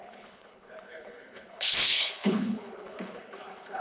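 Swords meeting in a sparring bout: one loud, sharp crack about two seconds in, then a lighter knock.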